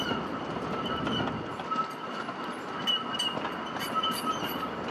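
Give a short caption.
Loaded sugarcane bins of a cane train rolling slowly past on the tramway. There is a steady high-pitched wheel squeal with a continuous rumble, and frequent small clicks and rattles from the wheels and bins.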